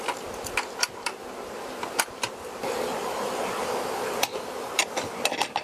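Steady hum of many honeybees around the hive, broken by a dozen or so sharp metal clicks as the stainless steel draw latches on a plastic APIMAYE hive are worked and snapped shut.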